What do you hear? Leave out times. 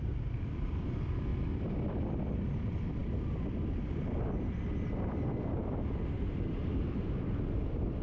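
Wind rumbling on the microphone while riding along in a vehicle, with the vehicle's running noise underneath.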